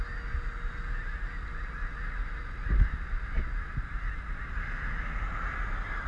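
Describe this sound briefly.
A large flock of geese honking all at once, a continuous clamour of overlapping calls. A few low thumps break in.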